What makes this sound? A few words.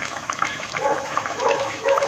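animal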